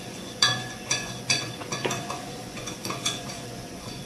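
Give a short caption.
A plastic spoon stirring water in a glass beaker, tapping the glass in faint, irregular clinks that ring briefly.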